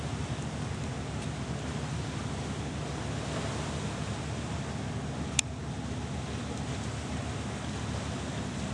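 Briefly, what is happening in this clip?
Schooner under sail.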